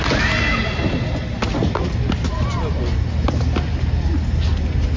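A boy's hands and feet knocking on a wrestling ring's canvas-covered floor: a scattered series of sharp thumps, about eight over six seconds, over low crowd chatter.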